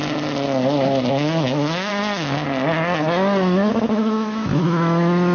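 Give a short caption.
Volkswagen Polo R WRC rally car's 1.6-litre turbocharged four-cylinder engine revving hard, its note wavering up and down in pitch.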